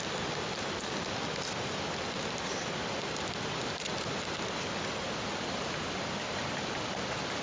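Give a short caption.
A small paper drink-mix packet being handled and torn open, crinkling in sharp clicks and rustles.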